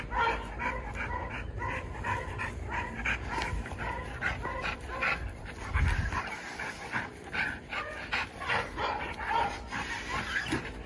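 Two excited pit bulls whining and panting, with short high yips again and again.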